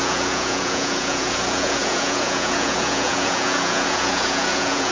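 High-volume gas-powered water pump running steadily, a constant engine hum under the rushing hiss of the water jet spraying from the hose nozzle.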